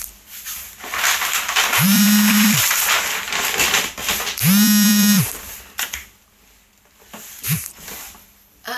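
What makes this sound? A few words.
buzzer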